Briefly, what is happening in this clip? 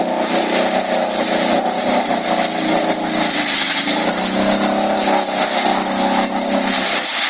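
Can-Am Renegade 1000 ATV's V-twin engine with a full HMF exhaust, revving in repeated rising and falling surges as the quad sits stuck in deep mud with its tires spinning and churning mud and water.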